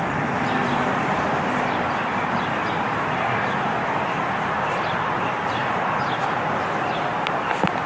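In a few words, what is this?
outdoor ambience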